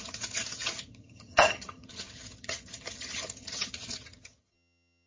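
Plastic cookie packaging crinkling and crackling as it is handled and opened, with one sharper crackle about one and a half seconds in. The sound cuts off suddenly near the end.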